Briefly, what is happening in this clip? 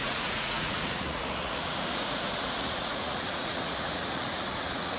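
Steady rush of white water from a mountain waterfall tumbling over rock.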